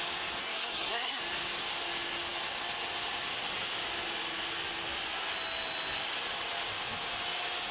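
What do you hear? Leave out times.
Hitachi electric circular saw running steadily as its blade cuts through chipboard: a continuous motor whine over the rasp of the blade in the board.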